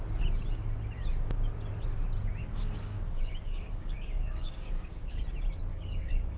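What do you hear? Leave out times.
Several small birds chirping over and over, many short quick calls overlapping, above a steady low rumble of outdoor background noise.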